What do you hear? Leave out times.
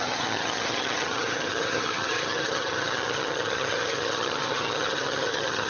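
Small petrol engine of a walk-behind fodder reaper running steadily under load as its cutter bar mows through dry jhinjhua grass.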